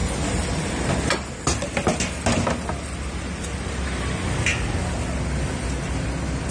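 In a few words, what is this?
food preparation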